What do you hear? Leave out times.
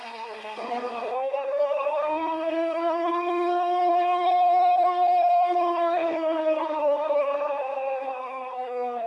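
A siren wailing.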